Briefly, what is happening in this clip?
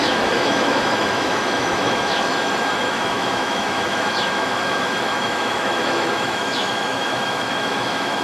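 Subway train noise slowly dying away.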